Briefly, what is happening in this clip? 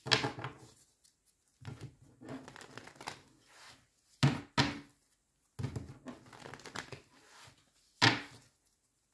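A deck of tarot cards shuffled by hand in repeated rustling bursts.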